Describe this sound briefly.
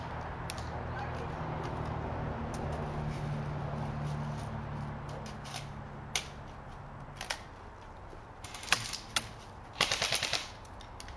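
Airsoft electric guns firing short full-auto bursts, a fast rattle of shots, with a few single shots in between.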